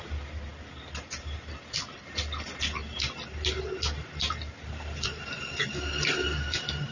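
Close-miked wet eating sounds: irregular sticky clicks of chewing and of fingers tearing curry-soaked poori, over a low steady hum.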